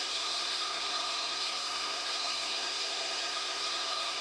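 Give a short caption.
Pratt & Whitney J57 turbojet engines of a KC-135A Stratotanker running steadily on a ground engine run, heard from inside the cockpit: a steady high whine with several constant tones over a rushing hiss.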